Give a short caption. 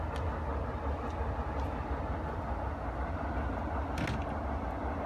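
Diesel locomotive engine giving a steady low rumble as it approaches.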